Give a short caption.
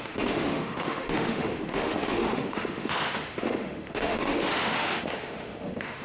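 Aerial fireworks exploding: a string of sharp, irregular bangs, several close together at times, over a continuous noisy wash of crackle and rumble.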